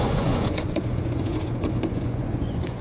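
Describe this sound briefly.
Skateboard sounds.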